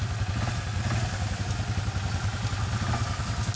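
Utility ATV engine running at low, steady revs as the quad crawls up a muddy rut, with a brief click near the end.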